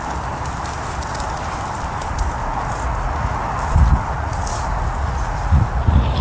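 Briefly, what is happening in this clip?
Wind buffeting the microphone, with dry reeds and grass rustling and crackling close by in scattered clicks.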